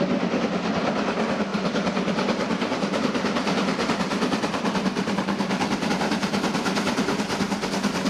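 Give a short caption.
A steam train hauled by locomotives 41 1144-9 and 1066 passes under heavy steam, giving a loud, steady run of exhaust and running noise.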